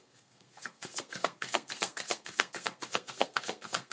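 A deck of tarot cards being shuffled overhand in the hands. After a short hush, a fast, even run of soft card slaps starts about a second in, about seven a second.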